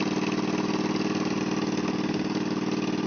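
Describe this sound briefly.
Riding lawn mower engine running while the mower drives through floodwater.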